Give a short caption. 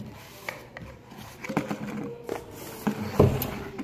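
Handling noise: a plastic bowl and other objects knocked and shifted on a wooden table. It comes as scattered light clicks and knocks.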